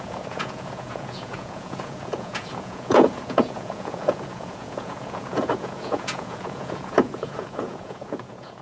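Light clicks and knocks of clothes hangers and clips being handled as a string clothesline is adjusted, the loudest knock a little past two and a half seconds in, over a low steady hum.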